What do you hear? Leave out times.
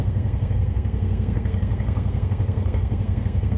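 A motor engine running steadily at an even idle, a continuous low hum with a faint steady whine above it.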